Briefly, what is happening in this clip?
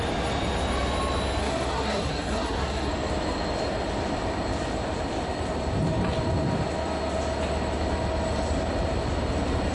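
A train moving through the station.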